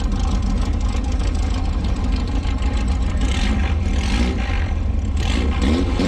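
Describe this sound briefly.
Lamborghini Huracán's V10 running at a crawl, a steady low drone.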